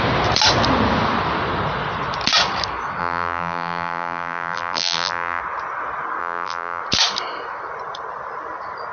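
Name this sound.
air pistol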